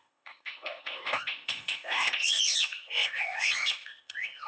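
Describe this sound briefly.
Rose-ringed (Indian ringneck) parakeet chattering: a run of short squeaky calls and whistles that sweep up and down in pitch, with brief pauses between them.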